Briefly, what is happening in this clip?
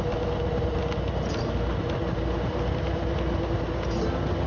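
Motorcycle engine running at steady revs while riding, mixed with wind and road noise.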